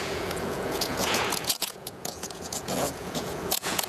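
Vinyl wrap film rustling and crinkling as it is handled and pressed by hand onto a plastic car grille, with scattered small clicks.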